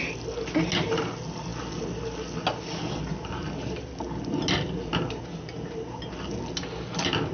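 Spatula stirring a bubbling, caramelizing sugar syrup in a saucepan, with a few sharp clicks scattered through it.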